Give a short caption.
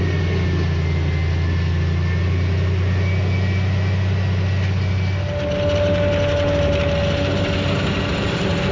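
Self-propelled John Deere forage harvester chopping maize.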